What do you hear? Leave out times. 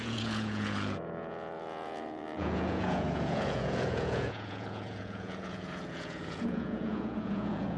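Piston-engine propeller aircraft running in flight, heard in a string of short cut-together clips.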